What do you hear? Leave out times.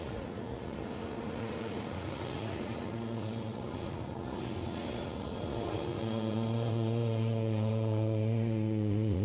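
Floatplane's propeller engine at takeoff power as it runs across the water on its floats and lifts off.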